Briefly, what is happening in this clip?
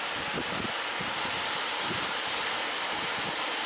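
Steady rush of sea surf and wind, with the wind buffeting the microphone in a few short low thumps.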